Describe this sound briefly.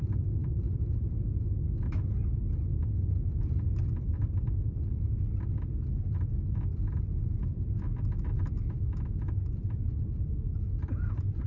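Steady low rumble inside the cabin of an Airbus A330-300 rolling on the ground after landing, with many small rattles and clicks from the cabin fittings.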